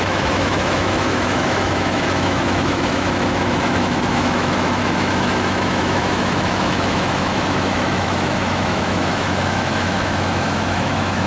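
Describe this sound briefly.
Heavy diesel machinery running steadily: first a motor grader.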